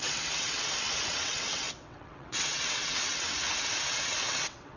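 Two long pressurised sprays of about two seconds each, with a short pause between them, hissing steadily onto a motorcycle brake pad to clean off brake dust.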